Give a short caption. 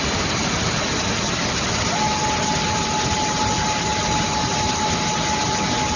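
Steady hum of factory machinery.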